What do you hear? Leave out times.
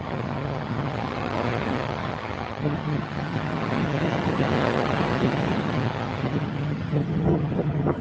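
Small waves washing up onto a sandy beach.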